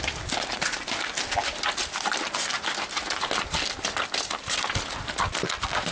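Horse's hooves striking a gravel and dirt paddock as it moves under a rider: a rapid, uneven clip-clop of sharp hoof clicks.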